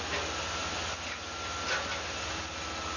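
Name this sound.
crawler crane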